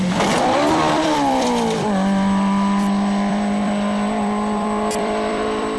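Hillman Imp rally car's small four-cylinder engine at high revs. About a second in the pitch flares up and falls back, then it holds steady and strained. The sound cuts off suddenly near the end.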